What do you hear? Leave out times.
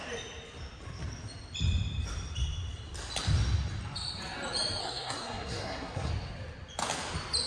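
Badminton rallies: racket strings strike the shuttlecock in sharp, irregular hits, together with players' voices. The sound echoes in a large gymnasium.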